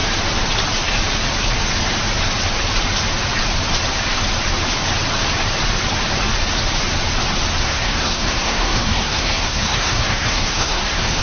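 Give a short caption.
Steady, heavy rain: an even hiss of countless drops with no breaks.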